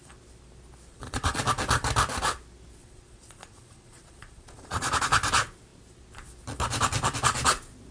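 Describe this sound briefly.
A small flat file rasping against the teeth of a laser-cut plywood gear, in four bursts of quick back-and-forth strokes with short pauses between.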